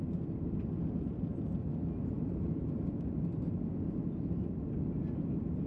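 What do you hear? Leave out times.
Jet airliner cabin noise during the climb after takeoff: the engines and rushing air make a loud, steady, low rumble that does not change.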